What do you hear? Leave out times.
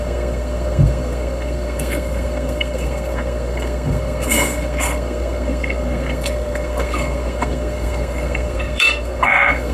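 Knife and fork clinking and scraping on a plate during eating, with wet chewing sounds, over a steady low hum.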